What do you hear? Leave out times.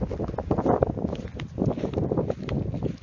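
Wind buffeting the microphone.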